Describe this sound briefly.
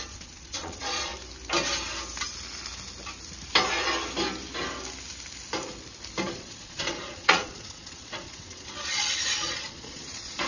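Steak fries and bacon sizzling in oil on a flat-top griddle. Two steel spatulas scrape and clack on the hot steel again and again as the fries are turned and spread out.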